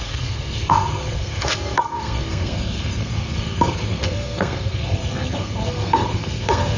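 Pickleball paddles striking a plastic ball in a rally: about seven sharp pops at uneven gaps of half a second to two seconds.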